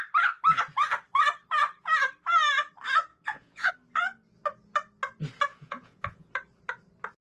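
A young man laughing hard in short, high-pitched, squeaky bursts, about three a second at first, tapering off into shorter and fainter gasps toward the end.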